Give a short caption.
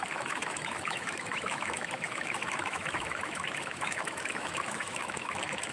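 A babbling river, its water trickling and splashing in a steady, dense rush.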